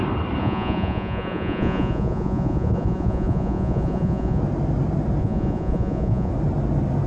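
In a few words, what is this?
airliner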